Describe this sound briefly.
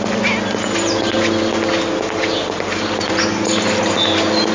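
Footsteps on a brick-paved path at a steady walking pace, with birds giving short, high, falling chirps several times.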